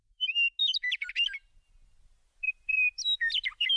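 Bird chirping: two short phrases about two seconds apart, each a held whistled note followed by a quick run of gliding chirps, over an otherwise silent background.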